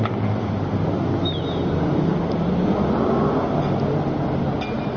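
Truck engine running amid steady street traffic noise. Its low hum eases about one and a half seconds in, and a few short sharp clanks come through.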